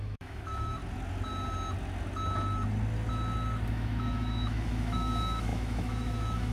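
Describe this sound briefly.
Heavy diesel earthmoving machinery running steadily.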